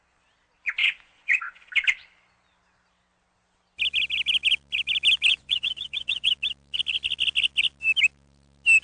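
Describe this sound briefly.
Small birds chirping in rapid trills and short repeated phrases, in bursts with brief pauses.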